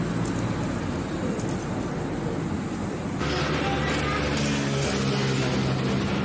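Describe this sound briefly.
Potato fries frying in oil in a stainless-steel deep fryer as tongs stir them.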